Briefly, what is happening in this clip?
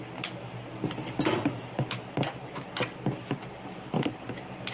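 Knife chopping raw chicken into mince on a plastic cutting board.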